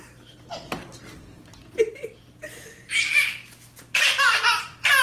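A baby laughing in several short bouts of high-pitched laughter, starting about two and a half seconds in. A short knock comes about one and a half seconds in.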